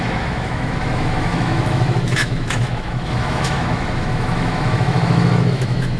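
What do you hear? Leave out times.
Ford 8000 truck engine heard from inside the cab, pulling away from a stop and working up through the low gears of its 13-speed manual transmission. The engine note climbs.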